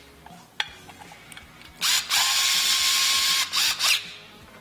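Cordless drill-driver running for about two seconds with a steady whine, driving a bolt into a chrome engine cover, with a short dip just before it stops. A single click comes about a second in.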